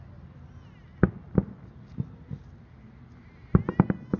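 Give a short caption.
Fireworks going off.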